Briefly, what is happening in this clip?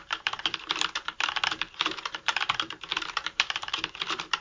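Typing on a Tecware Phantom RGB mechanical keyboard with Outemu red linear switches.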